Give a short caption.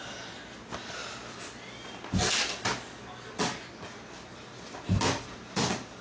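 Ball bouncing on a hard indoor floor: about a dozen irregular thumps and knocks.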